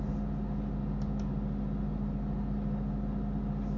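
Steady low electrical hum and hiss of the recording background, with two faint computer mouse clicks a little over a second in.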